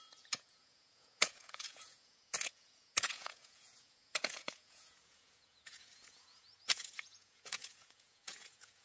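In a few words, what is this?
hoe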